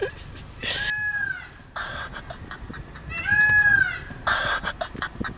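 Two meows, each rising then falling in pitch, about a second and a half and three and a half seconds in. Short hissing bursts follow each one, over a low rumble.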